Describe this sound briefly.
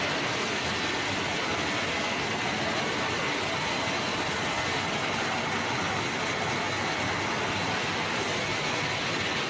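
Steady loud machinery noise from a running soya protein extrusion line: motors, fans and conveyors, with a few faint steady whines running through it.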